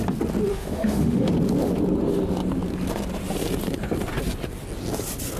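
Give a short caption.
Electric power sliding door of a Honda Stepwgn Spada minivan running.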